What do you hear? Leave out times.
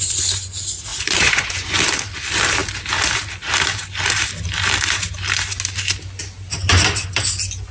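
Chunks of gym chalk being crushed and crumbled in the hands over a pile of chalk powder: dense, irregular crunching and crackling.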